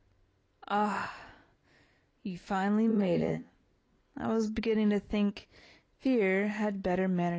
Speech > Solo speech
Character Voice Pack: Smooth-Talking Villain (slick / smug / charming but dangerous)
A slick, sinister voice pack for a charismatic villain. Ideal for cutscenes, audio dramas, or antagonists with flair. 1. Greeting / Introduction “Ahh… you finally made it. I was beginning to think fear had better manners than you.” 2. Idle / Casual Line “Patience, darling. Great catastrophes take time to prepare properly.” 3. Mocking / Taunting “Oh, you thought that would hurt me? Adorable. Do it again—I could use a laugh.” 4. Annoyed / Cold “Tread lightly. I only smile before the screaming starts.” 5. Command / Threat “Leave the room. And if you value your fingers, don’t touch a thing on your way out.” 6. Victory / Satisfied “It’s done. All the little pieces fell exactly where I placed them. You were never playing the game. You were the game.”
voiceover, darkdialogue, script, smoothoperator, villainvoice